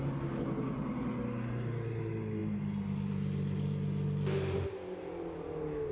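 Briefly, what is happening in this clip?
Supercar engine and exhaust on the street: it runs steadily at low revs.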